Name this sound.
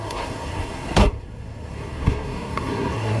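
car door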